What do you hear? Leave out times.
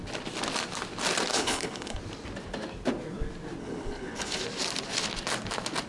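Masking tape being peeled and torn off the brown paper wrap of a rolled projection screen.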